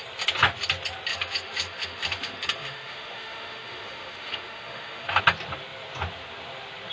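Homemade bottle-jack hydraulic press being worked by hand: a fast run of sharp metallic clicks, about four a second, stops about two and a half seconds in. A few scattered clicks and knocks follow, over a steady machine hum.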